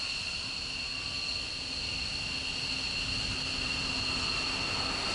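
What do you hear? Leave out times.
F-22 Raptor jet turbines running on the flight line: a steady high two-tone whine over a low rumble.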